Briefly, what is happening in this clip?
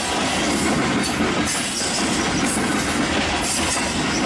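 Covered hopper cars of a Union Pacific manifest freight train rolling past close by at steady speed: a loud, steady rumble and clatter of steel wheels on the rails.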